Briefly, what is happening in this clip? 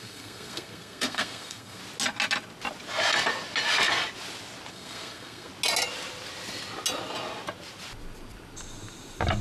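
Light clicks and taps of chopsticks and dishes.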